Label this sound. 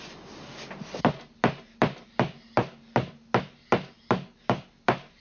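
brush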